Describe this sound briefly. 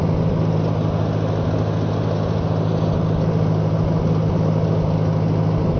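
Ford 641 Workmaster tractor's four-cylinder gasoline engine, its Marvel Schebler carburetor freshly set to starting settings of one turn out on the idle screw and two turns out on the main jet.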